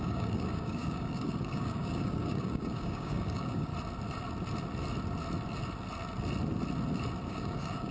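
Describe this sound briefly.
Steady rush of wind and road rumble picked up by a handlebar-mounted GoPro Hero 2 on a moving bicycle, with city traffic around it.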